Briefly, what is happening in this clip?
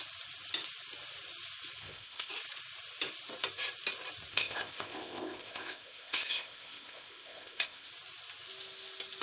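Chopped onion and green chillies sizzling in hot oil in a metal kadai, being sautéed until lightly browned, while a metal ladle stirs them and clicks and scrapes against the pan now and then.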